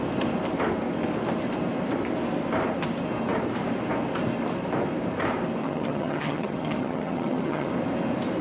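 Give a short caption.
Diesel engine of a rubber-tired logging skidder running steadily under way on a rough woods trail, with frequent clanks and rattles from the machine.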